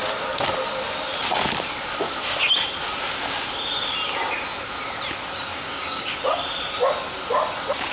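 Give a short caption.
Birds calling and singing in wild scrub forest, many short chirps and warbles over a steady faint outdoor hiss.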